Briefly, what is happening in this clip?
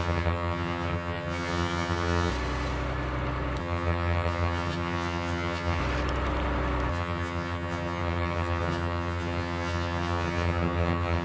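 Diesel engine of a converted Rottne H20 forestry machine running steadily at close range.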